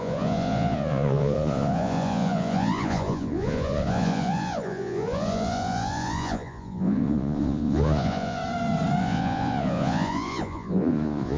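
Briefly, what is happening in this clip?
5-inch FPV quadcopter's brushless motors whining, the pitch sliding up and down with the throttle over a low rushing noise.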